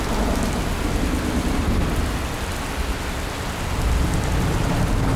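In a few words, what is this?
thunderstorm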